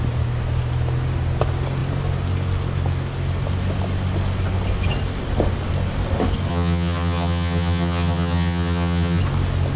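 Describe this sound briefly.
Chevrolet Colorado ZR2 pickup's engine running steadily at low trail speed, with scattered clicks and crunches from the tyres rolling over gravel and rocks.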